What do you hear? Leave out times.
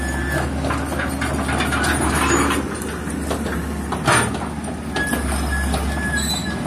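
Takeuchi 045 mini excavator's diesel engine running with a steady low hum while the machine works.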